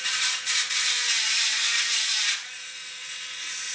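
Electric engraving tool buzzing, its tip scratching into the metal of a VW 002 transaxle's shift fork for about two seconds near the start to mark the fork's position, then buzzing on lighter against the part.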